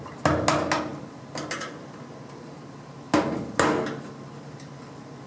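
Hammer strikes on metal at the top of a removed steel fuel tank: about seven sharp, ringing taps in three short groups, the last two the loudest, about three and a half seconds in.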